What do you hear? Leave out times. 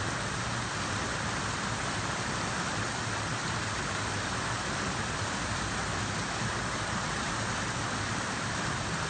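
Fast-flowing river water rushing in a steady, even hiss.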